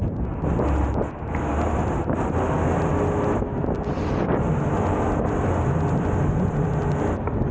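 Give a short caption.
Engine of a converted fire truck running as it drives, a steady low rumble with wind noise on the microphone.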